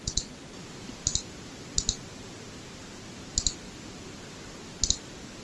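Five faint computer mouse clicks spread over a few seconds, each a quick double tick.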